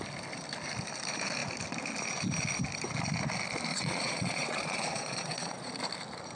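Small plastic kick scooter rolling over a concrete driveway, its wheels rattling, with scattered clicks and knocks and a few dull thumps in the middle.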